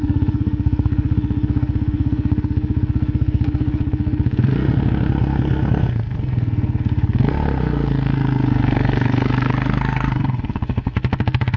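Quad bike engine idling, revved up for a second or so about four and a half seconds in, then revved again for about three seconds from about seven and a half seconds in before dropping back toward idle.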